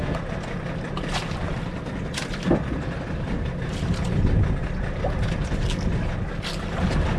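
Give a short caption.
Fishing boat at sea: a steady low engine rumble under wind and water noise, with scattered clicks and knocks on board.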